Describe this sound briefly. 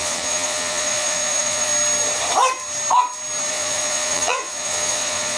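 Vacuum cleaner running steadily with a constant whine, while a French Bulldog gives about six short barks at it. The barks are play barks.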